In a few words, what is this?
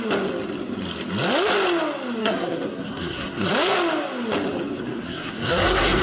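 car exhaust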